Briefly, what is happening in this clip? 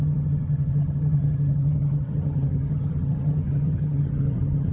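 Diesel engine of a VDL SB200 Wright Pulsar single-deck bus pulling at speed, heard from inside the saloon, with a blown exhaust.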